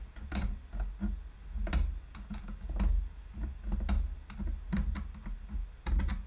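Irregular light clicks and scrapes of a thin metal tool picking inside a 3D-printed plastic prop-rifle receiver, working loose a bit of plastic stuck in a hole, with dull low knocks as the part is handled.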